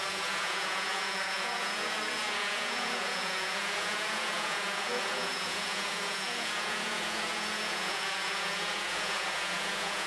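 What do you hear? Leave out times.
Electric motors and propellers of a FOX III multirotor running hard, a steady whir whose pitch wavers up and down as the flight controller holds it in a hover. It is carrying a heavy load, 2.3 kg of airframe plus a one-litre water bottle, which draws up to about 20 A on take-off.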